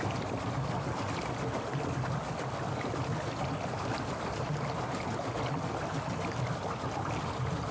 Rummelsburger See, Berlin, Deutschland - Tretboot
ride on a pedal boat, on the river Spree.
(Sony PCM D50 120°)
Berlin, Germany, 10 June 2012, 12:40